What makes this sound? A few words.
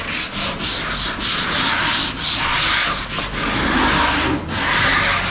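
sandpaper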